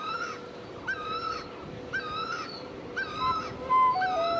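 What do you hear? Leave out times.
Hmong raj flute tune over a steady held drone note.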